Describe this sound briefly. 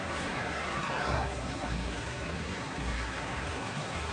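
A siren winding up.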